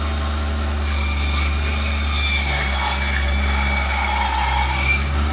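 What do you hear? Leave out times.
Stainless steel meat and bone bandsaw running with a steady motor hum.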